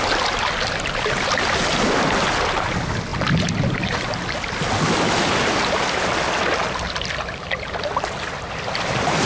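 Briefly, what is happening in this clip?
Ocean surf breaking in repeated swells.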